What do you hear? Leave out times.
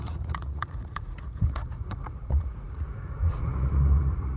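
Vinyl electrical tape being pulled off the roll and wrapped around stereo wiring.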